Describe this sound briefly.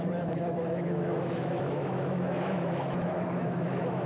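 Engines of several racing saloon cars running hard on a dirt track, a continuous multi-toned drone that rises and falls as the cars go by, with voices faintly underneath.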